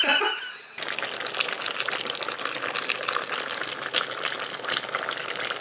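Pork menudo simmering in a pan, its thick tomato sauce bubbling with a steady crackle of small pops from about half a second in.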